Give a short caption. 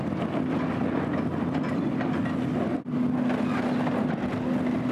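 Caterpillar 320 hydraulic excavator's diesel engine running steadily under load, with scattered crunching and clatter of sheet metal and debris as its bucket tears down a barn roof.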